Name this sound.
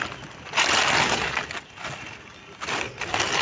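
rustling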